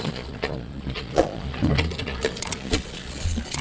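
A sportfishing boat's engine rumbling low and steady, with scattered knocks and clicks on deck.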